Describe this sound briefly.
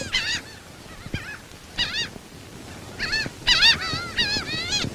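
Laughing gulls calling.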